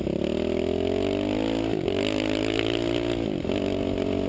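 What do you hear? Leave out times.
Off-road vehicle engine running under throttle over sand, its pitch rising and falling as the throttle is worked, with a few brief dips where it is rolled off, heard from the rider's helmet.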